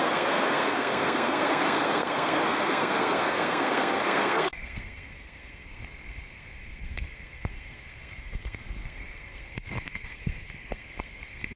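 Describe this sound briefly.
Kozjak waterfall plunging into its pool in a narrow rock chamber: a steady, dense rush of falling water.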